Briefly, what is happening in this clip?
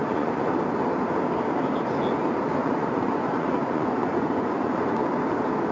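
Steady cabin noise of a jet airliner in flight, heard from a window seat inside the cabin: a constant, even roar with a faint hum running through it.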